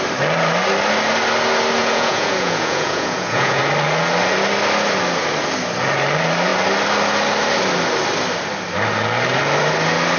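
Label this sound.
car engine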